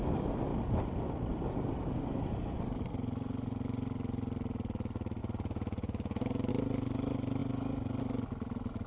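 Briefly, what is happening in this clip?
Dirt bike engine running at low speed as it is ridden at a walking pace.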